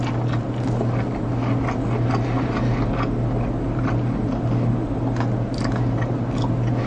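Close-miked chewing of a sticky glazed-donut-and-fried-chicken sandwich: irregular small wet smacks and clicks of the mouth working. Under it runs a steady low hum from a faulty microphone.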